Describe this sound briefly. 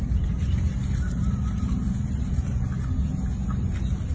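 A steady low rumble with no distinct events, of the kind a running vehicle engine makes.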